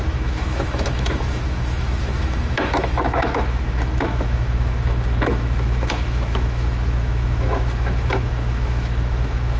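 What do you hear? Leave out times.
Loader hydraulic hose quick couplers being pushed together by hand.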